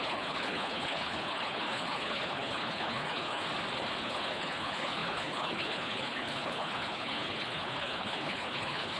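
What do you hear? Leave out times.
Heavy rain falling steadily on a wet, puddled paved yard and plant leaves, an even hiss of spatter with a few louder single drops.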